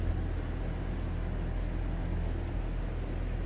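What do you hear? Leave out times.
Steady low hum with a faint hiss, unchanging throughout.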